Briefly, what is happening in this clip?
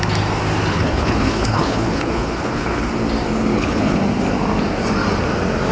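Road traffic noise: motor vehicles running nearby, a steady loud rumble.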